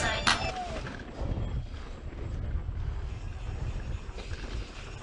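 Mountain bike riding fast down a rough dirt trail: uneven wind rumble on the action camera's microphone over the rattle and rolling of knobby tyres on dirt and rock.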